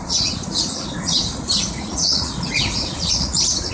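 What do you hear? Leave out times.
A flock of small birds at a feeder chirping continuously: many short, high chirps overlapping.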